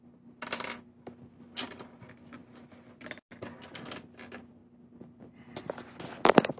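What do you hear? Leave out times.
Plastic marker pens clicking and clattering as they are capped and handled, in several short bursts.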